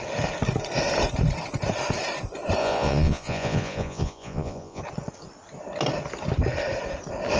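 Irregular footfalls and knocks, several a second, with heavy breathing coming in repeated gusts, from someone labouring up a rough, steep track.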